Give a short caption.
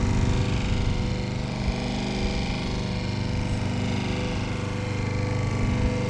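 Robot Coupe R301 Series D food processor's electric motor running steadily, a constant hum with a few steady tones.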